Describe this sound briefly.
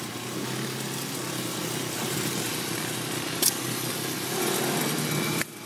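Onboard sound of an ATV engine running while driving, its pitch shifting with the throttle.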